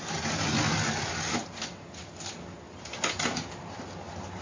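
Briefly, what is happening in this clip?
Utility blade cutting through packing tape on a cardboard box.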